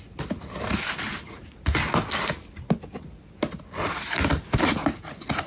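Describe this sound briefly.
A blade cutting and scraping along packing tape on a cardboard box: irregular sharp clicks and taps mixed with short rasping swishes of the tape and cardboard.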